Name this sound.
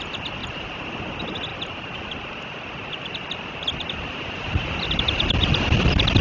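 wind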